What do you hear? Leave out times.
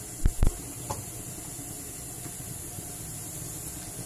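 Sharp knocks against the aluminium cooking pot.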